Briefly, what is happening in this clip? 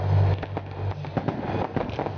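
A fireworks display going off.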